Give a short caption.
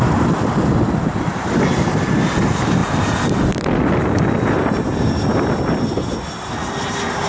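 Twin electric motors and propellers of a FlightLineRC F7F-3 Tigercat radio-controlled model plane in flight.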